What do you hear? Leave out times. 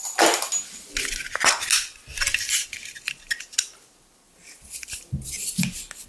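A zipper on a silicone strawberry-shaped coin purse being pulled open.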